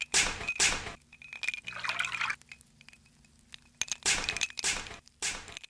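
Glass and metal clinking and clattering in several separate bursts, over a faint low hum.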